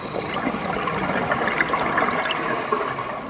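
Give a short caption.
Scuba diver breathing through a regulator underwater: a short hiss on each inhalation.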